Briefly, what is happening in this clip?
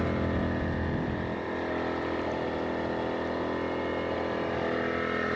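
Inboard engine of a small vintage wooden motor boat running steadily while the boat is underway, a loud, even drone with only slight changes in pitch.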